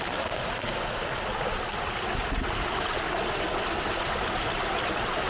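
Water rushing steadily over and through a beaver dam that holds back more than a metre of water. A few faint clicks sound in the first second.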